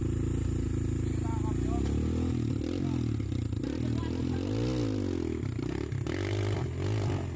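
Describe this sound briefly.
Rusi trail motorcycle engine revving in repeated rises and falls under load on a steep dirt climb.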